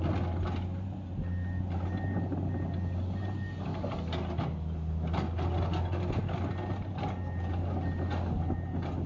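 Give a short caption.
Komatsu PC210 hydraulic excavator's diesel engine running steadily under digging load, with occasional knocks. A warning alarm sounds in three runs of quick, evenly spaced beeps.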